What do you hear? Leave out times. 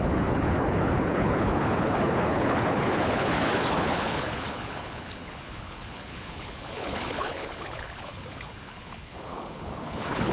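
Shallow ocean surf washing in around bare legs and draining back over sand, close to the water. It comes as a loud rushing in three long surges with quieter lulls between.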